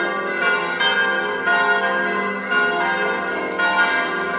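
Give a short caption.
Several church bells ringing together in a continuous Sunday peal, their strokes overlapping in a steady rhythm.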